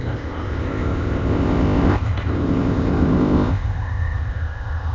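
Royal Enfield Continental GT650's 648 cc parallel-twin through an AEW aftermarket exhaust with the dB killer fitted, heard from the rider's seat while accelerating. The engine note climbs, drops at a gear change about two seconds in, climbs again, and drops at a second shift near four seconds, then runs steadier.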